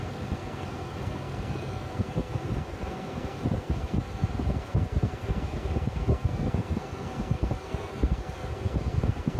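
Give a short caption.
KC-135 cockpit noise: the jet engines running with a steady whine of a few held tones over a constant hum.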